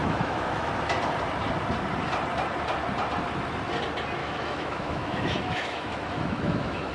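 A heavy-haul truck pulling a multi-axle low-bed trailer loaded with a metro rail coach, its engine running as it moves slowly. Short metallic clinks and knocks come through, from the load's tie-down chains and the trailer.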